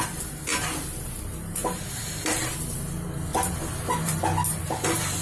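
Wooden spatula knocking and scraping against a non-stick pan as a thick halwa paste is stirred and turned, giving irregular clicks about once or twice a second over a steady low hum.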